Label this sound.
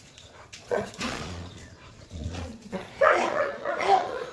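dog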